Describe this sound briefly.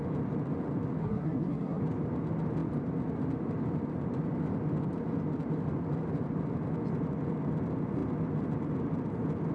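Steady cabin noise inside an Airbus A321-200 at cruise altitude: a constant low drone of engine and airflow noise.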